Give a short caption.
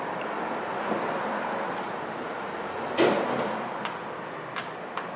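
Hand screwdriver working screws out of a plastic tail light housing: scattered small clicks and taps.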